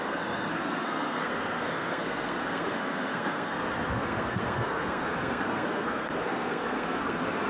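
Steady rushing hiss of open-air ambience, with a faint tick about six and a half seconds in.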